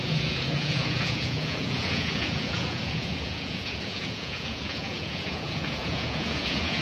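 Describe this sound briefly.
Steady rain falling on a wet road, with motor vehicles driving past through the water.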